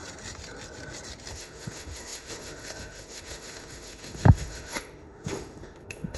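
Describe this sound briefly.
Hand wire brush scrubbing a steel arbor and its sleeves in fast back-and-forth strokes, stripping off the loosened rust and slimy residue left by an electrolysis bath.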